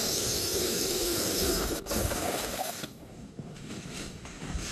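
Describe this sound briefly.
Power ice auger drilling through lake ice, the blades squealing and grinding as they cut.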